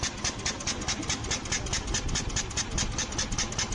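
Single-cylinder engine of an 1886 Benz Patent-Motorwagen idling just after being hand-started by swinging its open horizontal flywheel. It fires in sharp, even beats about four times a second.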